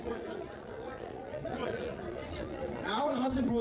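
Chatter of several people talking in a large hall, with a man's voice growing louder about three seconds in.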